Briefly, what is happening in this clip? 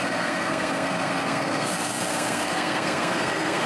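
Truck mixer discharging wet concrete down its chute through the grille into a concrete pump's hopper, a loud, dense pour over diesel engines running.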